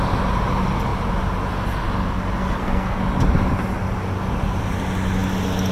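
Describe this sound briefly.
Road traffic going by: a steady rushing noise that swells and fades a couple of times, over a low steady hum.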